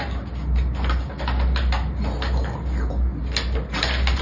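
Scattered light clicks and taps, a few in quick succession in the second half, over a low steady hum.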